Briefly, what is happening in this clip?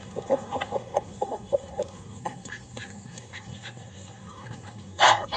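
A flock of hens clucking softly.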